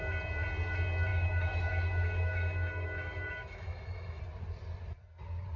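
Railroad crossing bells ringing in a steady repeating pattern over the low rumble of a departing diesel train; the bells cut off about three seconds in, as the train has cleared the crossing and the gates start to rise.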